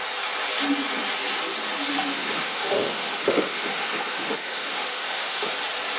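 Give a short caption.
Okra, onion, tomato and green chillies frying in coconut oil in a pan, sizzling steadily as a slotted spatula stirs and scrapes through them, with a few sharp knocks of the spatula against the pan.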